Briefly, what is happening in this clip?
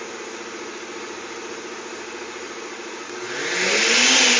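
Oster blender's electric motor running steadily.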